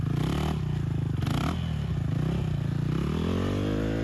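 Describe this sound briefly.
Stunt motorcycle engine under throttle during wheelies.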